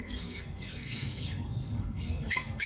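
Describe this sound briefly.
Young peach-faced lovebirds chirping and squawking in short, sharp, irregular high calls, several birds calling over one another.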